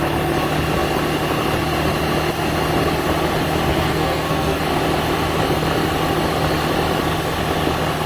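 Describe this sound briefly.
A vehicle's engine running steadily at a low, even speed, its note drifting slightly in pitch, over a constant background rush.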